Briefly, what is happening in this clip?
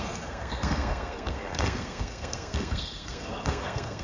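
Basketball bouncing on a hardwood court during play, with sneakers squeaking and players calling out, echoing in a large sports hall.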